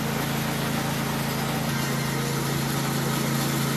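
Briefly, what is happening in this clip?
Mini rice milling machine running steadily while milling paddy, a continuous motor-driven hum.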